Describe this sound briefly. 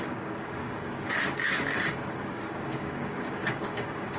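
Clicking on a computer's input controls. There are two short groups of clicks.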